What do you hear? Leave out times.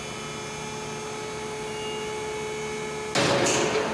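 Raymond 10,000 lb side loader truck lowering its mast and carriage: a steady electric hum.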